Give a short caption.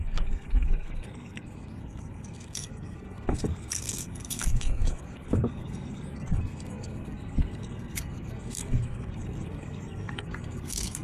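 Irregular light metallic jangling and clicking of a fishing lure and its hooks being handled while a small bass is unhooked, with a few dull knocks in between.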